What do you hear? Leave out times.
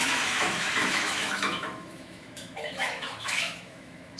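Steady background hush.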